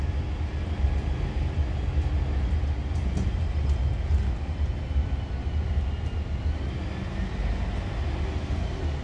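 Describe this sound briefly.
Interior sound of a Scania Citywide LF CNG city bus under way: a steady low engine and road rumble.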